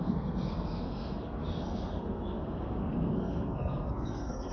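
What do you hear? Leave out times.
Woodland birdsong: several small birds singing and calling in chirps and quick trills, over a steady low rumble.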